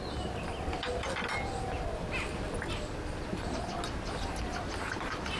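Metal spoon and utensils clinking against small steel bowls: a few sharp clinks about a second in, then lighter taps near the end as egg filling is stirred in a bowl. Under them a faint steady sizzle of a paratha frying in oil in a wok, with faint animal calls in the background.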